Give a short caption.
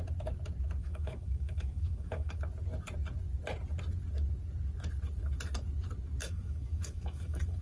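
Irregular light clicks and taps of a screwdriver and small metal clock parts being worked at the bench, a couple of them sharper, over a low steady hum.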